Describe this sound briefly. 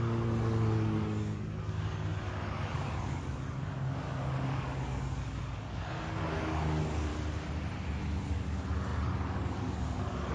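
Classic cars driving past one after another at parade pace, each engine rising as it nears and fading as it goes.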